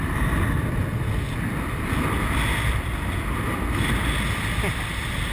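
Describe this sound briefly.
Wind rushing over the microphone of a camera on a tandem paraglider in flight, a steady low rumbling noise that swells and eases slowly.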